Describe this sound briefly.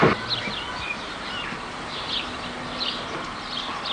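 Small birds chirping, many short high calls over a quiet background.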